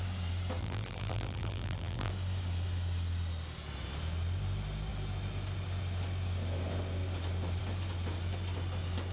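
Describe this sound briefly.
Car engine idling steadily under a constant high hiss.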